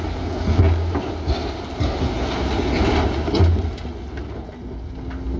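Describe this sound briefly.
Heavy diesel earthmoving machinery running under load: a steady low engine rumble with scattered knocks and clanks.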